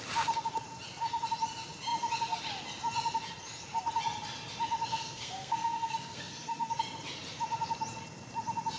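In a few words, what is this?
bird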